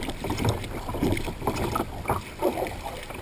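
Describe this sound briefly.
Water lapping and slapping against the hull of a plastic sit-on-top kayak, over a steady wash of water and wind.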